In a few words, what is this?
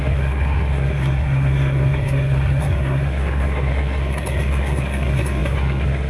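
excavator engine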